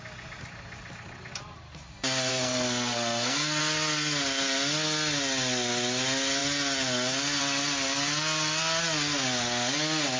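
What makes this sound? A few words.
chainsaw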